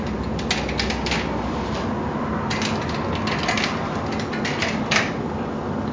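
Light, scattered crackles and clicks of crisp tortilla chips and grated cheddar being handled by hand in an aluminium foil pie tin, in small clusters of a few clicks each.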